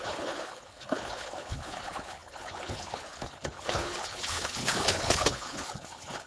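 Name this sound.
water splashing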